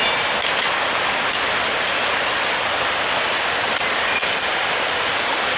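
Steady outdoor forest background hiss, such as wind or rain in the leaves. A few sharp taps come about half a second in and again around three and a half to four and a half seconds in, and a couple of brief, faint high chirps are heard near the start.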